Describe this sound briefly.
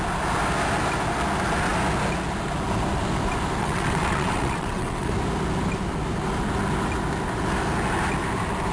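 Steady road noise of a car cruising at freeway speed, heard from inside the cabin.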